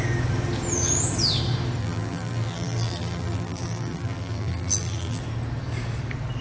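Scattered short bird chirps, some falling quickly in pitch, over a steady low outdoor hum.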